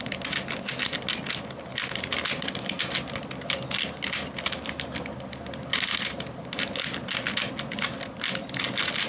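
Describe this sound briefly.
Plastic 3x3 Rubik's cube being turned by hand.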